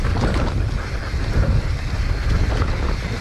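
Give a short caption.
Wind rushing over the camera microphone with the rumble and rattle of a mountain bike riding fast down a dirt forest trail, with scattered knocks from bumps.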